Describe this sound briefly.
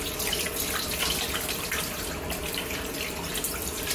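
Tap water running into a ceramic bathroom sink while hands are washed under the stream.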